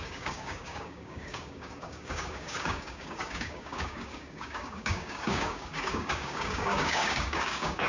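Dogs' paws scrabbling on the vinyl liner of a foldable plastic pool, a busy run of rustling, scratching and claw clicks with a few soft thumps, loudest and densest near the end.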